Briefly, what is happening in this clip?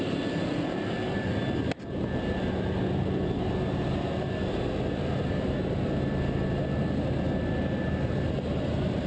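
Large military transport helicopter running on the ground with its rotor turning, a continuous loud rotor and engine din.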